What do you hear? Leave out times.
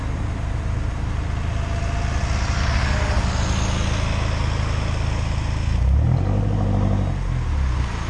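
Ford Focus Mk2 with a custom straight-piped dual exhaust, catalytic converter still fitted, driving under way.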